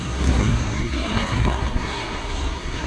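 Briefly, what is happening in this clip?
MSH Protos Max V2 electric RC helicopter flying aerobatics. Its motor and rotor whine glides up and down in pitch, with repeated swells of rotor-blade noise as it manoeuvres.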